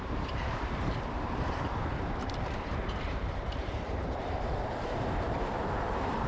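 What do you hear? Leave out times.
Steady wind buffeting the microphone over a continuous low rumble.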